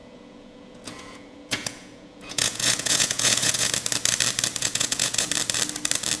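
Flux-core (gasless) MIG welding arc from a Nagano MIG 130 welder. After a brief sputter and a click, the arc strikes about two seconds in and keeps up a dense, rapid popping crackle. The popping comes from the wire speed being set at 7 on the lowest current setting: the wire feeds too fast for the amperage, stubs into the plate and pushes the torch back.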